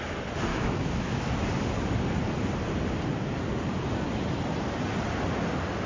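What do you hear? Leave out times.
Surf washing onto a sandy beach.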